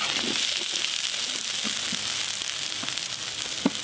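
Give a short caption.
Sliced onions sizzling in hot oil in a steel wok made from a 55-gallon drum, stirred and scraped with a spatula.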